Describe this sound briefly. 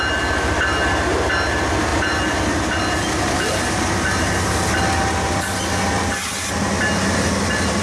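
Norfolk Southern GE diesel freight locomotives passing close by, engines running with a steady low rumble under continuous wheel and rail noise.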